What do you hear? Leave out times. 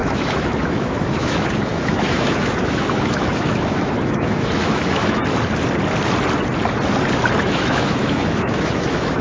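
Steady rush of river water flowing past, an even noise with no distinct events.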